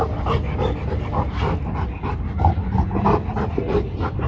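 Dog panting steadily, about three breaths a second.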